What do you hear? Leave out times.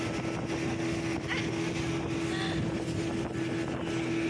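Speedboat's outboard motor running steadily at speed, a constant unchanging engine tone under the rush of water and wind buffeting the microphone.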